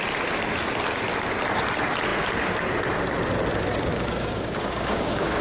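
Spectators applauding after a table tennis point, the clapping thinning out about halfway through.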